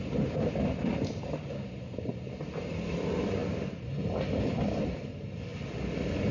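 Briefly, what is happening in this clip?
Toyota Tacoma's engine working at low revs, its pitch rising and falling as the truck crawls over a rocky trail, with tyres crunching and scraping on rock and gravel and a couple of sharper knocks.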